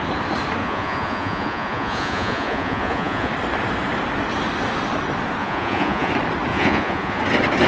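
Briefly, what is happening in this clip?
A tram running on curved track.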